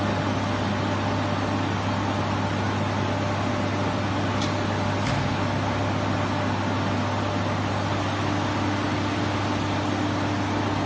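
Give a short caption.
Steady machine drone with a strong low hum, from ground equipment running in an aircraft hangar.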